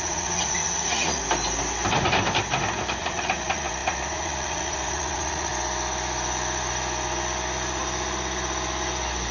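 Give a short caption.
Escorts backhoe loader's diesel engine running under load.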